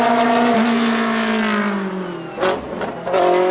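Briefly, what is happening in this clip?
Race car engines at high revs, a Ferrari 458 GT3's V8 among them, the pitch climbing and breaking off at each gear change.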